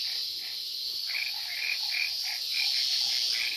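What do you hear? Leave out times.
Marsh night chorus.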